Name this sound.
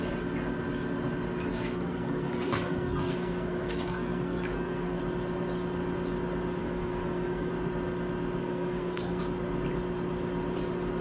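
bath water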